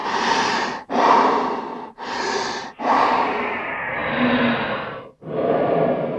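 A person breathing in and out through the mouth and nose, about six breath sounds in a row, each around a second long with short pauses between them; the last two are slower and longer.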